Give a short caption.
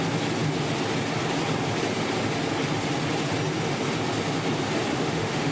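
QX-608 brush-roller potato peeling and washing machine running steadily: its six brush rollers turn and scrub a load of potatoes that tumble against the bristles under the water spray. It is a loud, continuous whirring wash.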